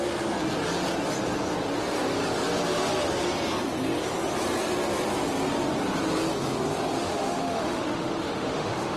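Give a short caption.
Non-winged 360 sprint cars racing on a dirt oval: several V8 engines running hard at once, their pitch rising and falling as they go down the straights and back off for the turns.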